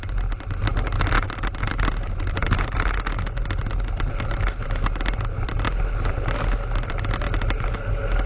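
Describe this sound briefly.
Mountain bike ridden over a snowy trail, heard from a bike-mounted camera: a steady low rumble with a constant patter of rattles, clicks and tyre crunch.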